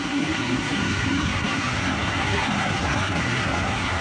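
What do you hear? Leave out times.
Sydney Trains Waratah double-deck electric train running alongside the platform, its wheel and track rumble growing louder as it draws level. A steady electric hum sits under it, with a higher motor whine that falls slightly in pitch.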